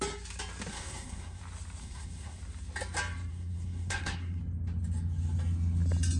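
Pieces of freshly quenched biochar sliding and clattering out of a stainless-steel keg into a plastic bucket, with a few sharp knocks of the metal keg, over a low steady hum.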